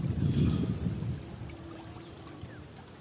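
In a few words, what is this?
water lapping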